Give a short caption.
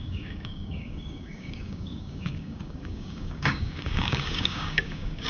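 Light clicks and soft rustling from a cat moving about on a wooden table and being stroked, its small collar bell jingling now and then. Birds chirp in the background.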